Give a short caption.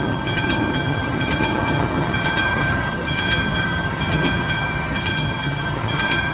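Electromechanical level-crossing warning bell on an AŽD 71 crossing signal, ringing continuously with rapid, even strokes, each stroke ringing on. It is warning of an approaching train.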